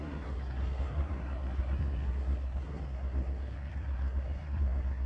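Distant Cessna 172N's four-cylinder engine and propeller droning steadily on landing approach, under a heavy steady low rumble.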